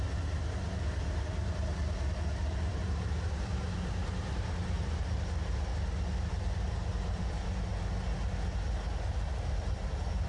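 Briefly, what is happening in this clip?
Diesel-electric locomotives of a Norfolk Southern intermodal freight train passing close by, their engines running with a loud, steady low drone.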